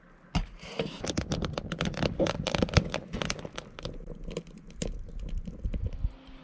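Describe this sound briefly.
Crinkling and rustling handling noise, like paper packaging being handled.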